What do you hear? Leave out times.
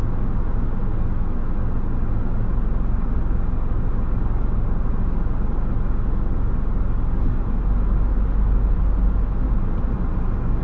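Car driving noise: a steady low road and tyre rumble.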